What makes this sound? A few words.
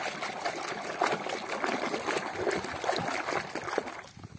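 water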